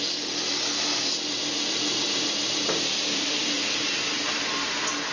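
Home-built 2x72 belt grinder, driven by a 2 hp electric motor through step pulleys, running on its second-slowest speed while metal is ground against the belt: a steady abrasive hiss over the motor's even hum.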